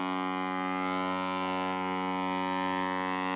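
Ship's horn of the container ship EVER ALP sounding one long, steady, deep blast rich in overtones, given as a farewell salute on leaving port.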